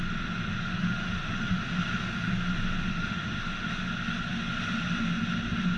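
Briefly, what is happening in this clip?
Scion tC driving steadily along a street: a constant drone of engine and road noise, heard from a camera mounted on the hood.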